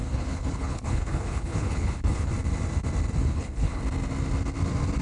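KTM 790 Adventure's parallel-twin engine running as the motorcycle is ridden, a steady low rumble. A faint steady note comes in during the second half.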